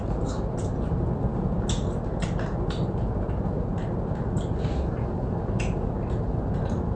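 Plastic fork clicking and scraping against a clear plastic salad bowl while picking up salad, a few irregular sharp clicks over a steady low room hum.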